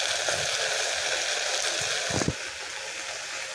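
Okra frying in a covered iron kadhai, a steady sizzling hiss. A single short knock a little past halfway, after which the sizzle is quieter.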